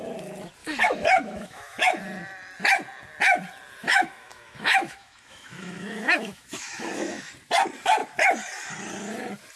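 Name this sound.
dog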